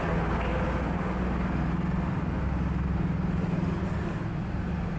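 Steady low background rumble with a droning hum: the noisy background of the recording.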